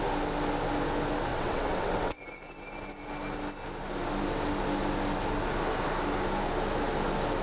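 Steady mechanical hum and hiss of workshop background noise. About two and a half seconds in, the low hum briefly drops away under a high-pitched whine that lasts under two seconds.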